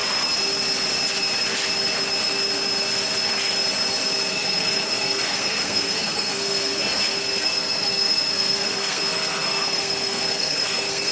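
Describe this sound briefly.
Steady machinery hum and whine inside a freighter aircraft's cargo hold, several high steady tones over a noisy drone.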